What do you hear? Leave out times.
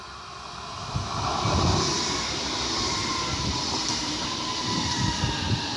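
Red S-Bahn electric multiple units passing on the line. First one is heard approaching, its rumble and rail noise swelling to a peak.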